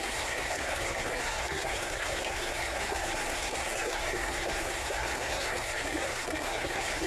Chastre, Belgique - Houssière river
The small Houssière river, in a bucolic landscape. During all recording, a cat is looking to this strange scene, and is rolling on the ground :)
Chastre, Belgium, 14 August 2016